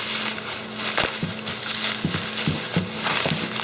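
Bubble wrap crinkling and rustling as a wrapped part is unwrapped by hand, with a sharp click about a second in.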